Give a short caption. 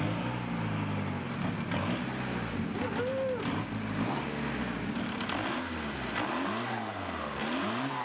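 Cummins diesel engine swapped into a VW Beetle running steadily.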